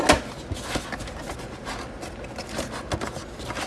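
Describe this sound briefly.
Cardboard Funko Pop! box with a clear plastic window being handled and its top flap pried open.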